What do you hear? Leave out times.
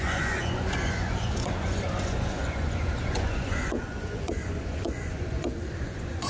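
A heavy cleaver chopping yellowfin tuna into cubes, each stroke a sharp knock of the blade on the wooden chopping board. There are a few scattered chops.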